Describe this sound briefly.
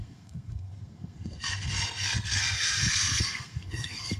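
Small electric motor and gear drive of an FMS 1/12 Suzuki Jimny RC trail truck whining as it drives through mud ruts.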